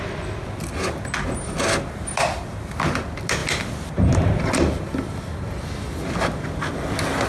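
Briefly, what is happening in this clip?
Handling noise from a scooter charger's cord and metal-cased box being moved on a table: scattered light clicks, taps and rustles.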